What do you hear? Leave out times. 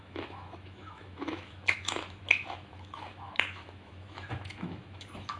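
A person biting and chewing a thin, crisp snack close to the microphone.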